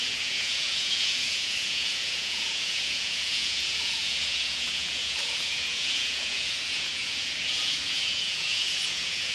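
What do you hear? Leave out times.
A dense, steady, high-pitched din of animal calls, an even unbroken hiss-like chorus with no pauses.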